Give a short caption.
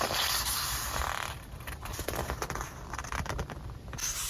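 Sheets of sticker paper rubbing and sliding against each other as they are fanned out and shuffled by hand.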